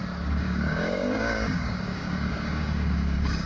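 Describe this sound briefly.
Dirt bike engine running at low trail speed, heard from the rider's helmet, with several brief throttle swells.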